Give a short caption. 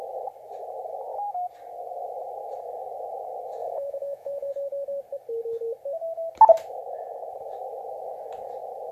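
Elecraft KX2 transceiver receiving in CW mode through its speaker: a steady narrow band of hiss as the dial is tuned across the 20-metre band.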